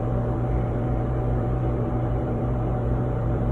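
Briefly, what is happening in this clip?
A steady low electrical hum that holds unchanged throughout.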